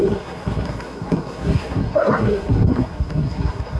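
Rush of a fast-flowing river heard from a kayak in choppy current, with wind buffeting the microphone in irregular low gusts.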